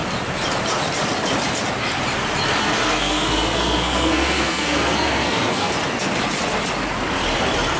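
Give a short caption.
Heavy vehicles passing close by.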